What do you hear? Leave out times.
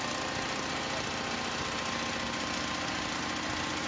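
Onan twin-cylinder engine in a garden tractor running steadily, fed by a Briggs pulse fuel pump that stands in for its failed carburetor-mounted pump.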